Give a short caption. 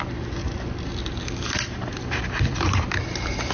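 A cardboard-and-plastic blister pack being torn and pried open by hand.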